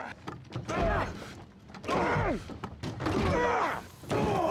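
A man's strained yells of effort, four in a row about a second apart, each sliding down in pitch, with heavy thuds landing under several of them.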